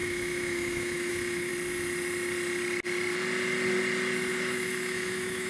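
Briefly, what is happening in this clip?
Work Sharp Ken Onion Elite belt sharpener running steadily, its electric motor giving a constant hum over the hiss of the abrasive belt as a kitchen knife's bevel is ground.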